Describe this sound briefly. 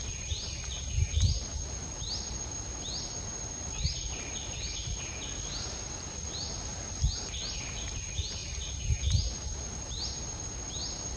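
Outdoor ambience: a steady high-pitched insect drone, with short rising chirps repeated in quick clusters throughout.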